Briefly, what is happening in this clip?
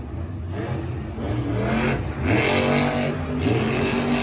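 Blue Thunder monster truck's supercharged V8 engine revving hard.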